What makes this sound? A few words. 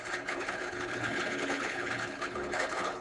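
drill press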